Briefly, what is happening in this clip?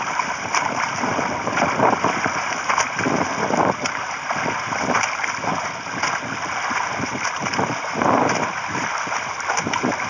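Water splashing and churning close up as a swimmer's front crawl strokes pass: arms entering the water and legs kicking, in an uneven run of splashes.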